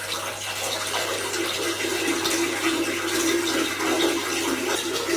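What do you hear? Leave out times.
Water running in a bathroom: a steady rush that starts abruptly.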